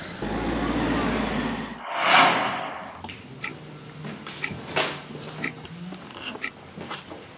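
A rushing noise that swells into a loud whoosh about two seconds in, then a clock ticking steadily, once a second.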